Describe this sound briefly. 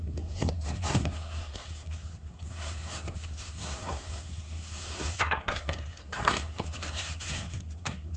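Hands rustling and crinkling a plastic vapor barrier and a sheet of closed-cell foam as the foam is pressed into place against a car door's inner panel.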